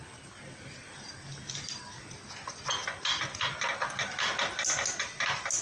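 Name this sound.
dog teeth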